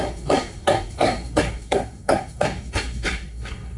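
About a dozen sharp taps in quick, even succession, roughly three a second, fading toward the end: a tool tapping on engine parts during an engine teardown.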